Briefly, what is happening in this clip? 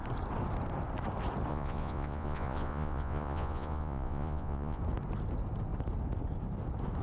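Wind buffeting the microphone of a camera on a moving vehicle, mixed with road and tyre noise on wet pavement.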